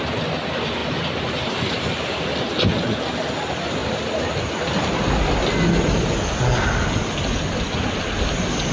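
Heavy rain pouring onto the street and pavement, a steady hiss. There is one sharp tap about three seconds in, and a low rumble comes in from about halfway.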